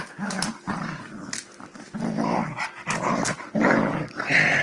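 Springer spaniel growling in play fighting: a run of short, rough growls about every half second, with sharp clicks mixed in, the loudest near the end. It is playful growling, not aggression.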